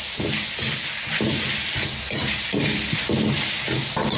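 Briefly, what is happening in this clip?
Metal wok ladle scraping and knocking against a wok as blanched white radish slices are stir-fried.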